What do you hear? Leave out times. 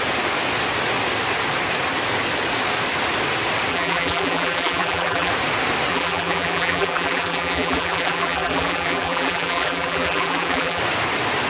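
Rain falling steadily on a tin roof, an even, unbroken hiss.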